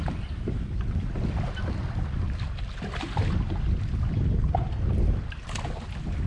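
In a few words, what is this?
wind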